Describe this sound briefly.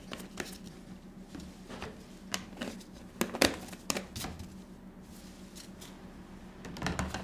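Toast-making kitchen work: scattered clicks and knocks over a steady low hum.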